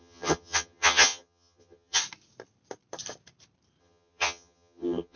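KC-02 bolt-action CO2 air rifle being handled after its gas has run out and the bolt has locked back: a string of separate sharp clicks and clacks from its metal and plastic parts, the loudest about a second in.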